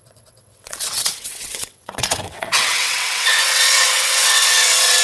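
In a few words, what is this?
mitre saw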